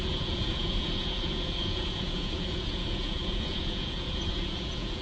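Steady outdoor ambience from a trackside railroad webcam's microphone at an empty grade crossing: a rough low rumble and hiss with a steady high-pitched hum above it, carried through the live-stream feed.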